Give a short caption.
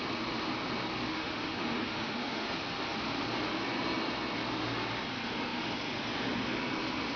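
Hoover Dirt Finder self-propelled upright vacuum cleaner running on dense carpet: a steady rush of motor and airflow with a constant high whine.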